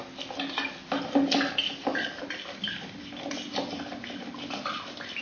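Resin-printed parts and washing liquid sloshing and rattling inside a lidded plastic food container as it is shaken by hand: a string of faint, irregular clicks and knocks.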